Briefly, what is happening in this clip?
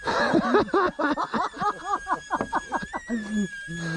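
Mountain bike descent heard from a rider-mounted action camera.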